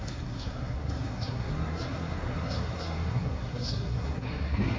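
A small bird chirping again and again, short falling chirps about one or two a second, over a steady low rumble of outdoor background noise. Near the end a steady high tone comes in.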